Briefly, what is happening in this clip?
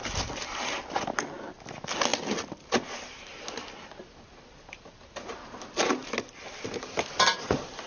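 Cardboard shipping box being torn and pulled open by hand: irregular ripping, scraping and rustling of cardboard.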